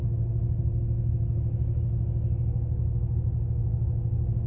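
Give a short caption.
Steady, loud low rumble of a moving vehicle, with a constant hum riding above it.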